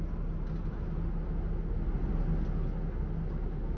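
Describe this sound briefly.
Steady airliner cabin drone in cruise, a dense rush of engine and airflow noise over a low hum.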